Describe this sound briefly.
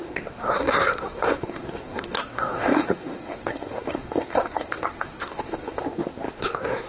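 Close-miked eating: chewing and biting of spicy stir-fried rice noodles with celery, with many short wet clicks and crunches and a few longer, louder mouthfuls. A faint steady hum runs underneath.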